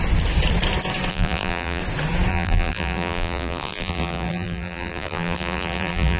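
Fishing reel being cranked to retrieve a lure: a faint, intermittent mechanical whir with scattered sharp clicks, the loudest about four seconds in.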